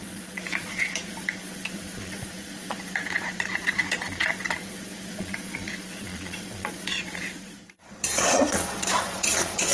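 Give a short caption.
A spoon stirring a spice paste in a steel bowl, clinking and scraping lightly.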